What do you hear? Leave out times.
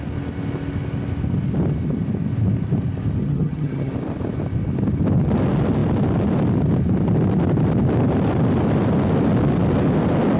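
Quad bike engine running steadily at road speed, with wind rushing over the microphone.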